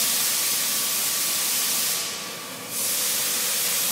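A steady hiss that stops about two seconds in and starts again under a second later.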